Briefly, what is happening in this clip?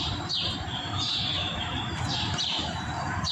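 A bird chirping.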